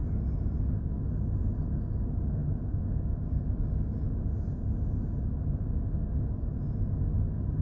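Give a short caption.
Steady mechanical hum and rumble of running machinery.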